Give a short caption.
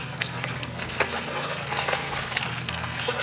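Two dogs wading and playing in shallow pond water, with scattered splashes and sloshing throughout.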